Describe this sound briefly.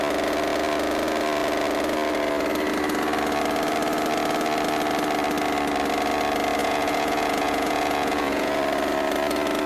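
Small gas two-stroke engine of a 1/5-scale Redcat Rampage MT RC monster truck idling steadily.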